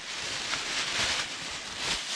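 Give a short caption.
Thin plastic packaging bag rustling and crinkling without a break as it is handled right against the microphone.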